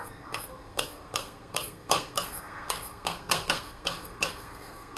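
Light, sharp clicks of a pen tapping the writing surface during writing, about three a second at uneven spacing.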